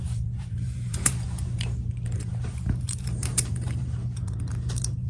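Metal Fight Beyblade parts (metal wheel, plastic clear wheel and small pieces) clicking and tapping against each other as they are handled and fitted together, with one sharp click about a second in and a quick run of clicks in the second half. A faint steady hum underneath.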